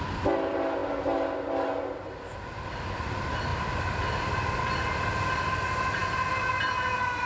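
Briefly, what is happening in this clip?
Norfolk Southern diesel freight locomotives sounding their air horns in long held chords as they approach and pass, over the low rumble of the engines and wheels on the rails.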